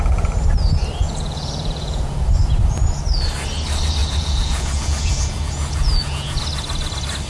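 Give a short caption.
Songbirds singing in woodland, with repeated trills and quick high slurs one after another. Under them runs an uneven low rumble with a few soft thumps.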